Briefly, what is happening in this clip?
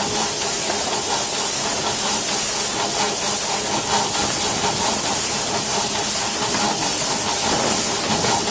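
Steam hissing steadily from a Crown two-foot-gauge steam locomotive as it runs along the track.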